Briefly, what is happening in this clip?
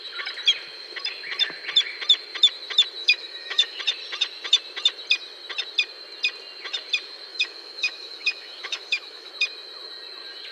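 Peregrine falcon chittering.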